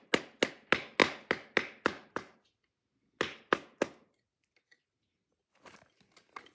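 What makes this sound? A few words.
knife on wood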